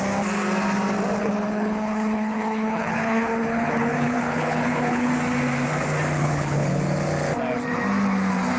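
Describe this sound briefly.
Racing car engines at full speed on a circuit, rising and falling in pitch as cars pass and change gear.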